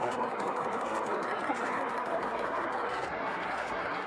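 Sukhoi Superjet 100's twin SaM146 turbofans: a steady jet rush with faint whining tones above it.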